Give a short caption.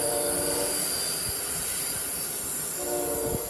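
Departing Amtrak Acela Express sounding its multi-tone horn in three blasts.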